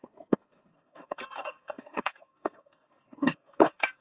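A boxed ceramic coffee mug being unpacked: a cardboard box and plastic wrapping handled, with irregular crinkling and rustling and a sharp click about half a second in.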